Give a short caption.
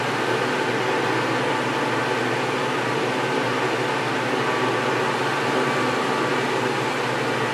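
A small blower fan runs steadily alongside AC stick welding with E6011 rod.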